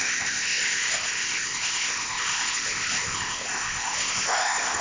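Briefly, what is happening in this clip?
Steady industrial noise of a working steel plant bay.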